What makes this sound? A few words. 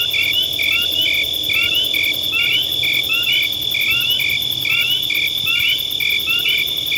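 cricket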